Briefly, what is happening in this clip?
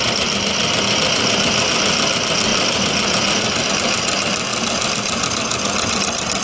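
Homemade brass-and-steel model steam engine running fast and steady, a rapid, even mechanical clatter from its piston, crank and flywheel.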